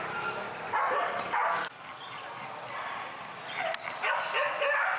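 Hunting dog yelping and barking in short bursts: a cluster about a second in, then a quick run of high yelps that fall in pitch near the end.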